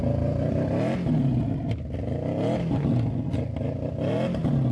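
Honda bagger motorcycle's engine revved hard while standing, three revs in a row, each rising in pitch and then dropping back.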